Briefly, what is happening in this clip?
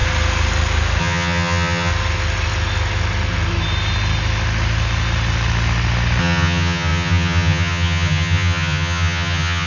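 Diesel tractor engine running steadily under load while tractors pull cultivators across the field, a continuous low drone with an even pulse.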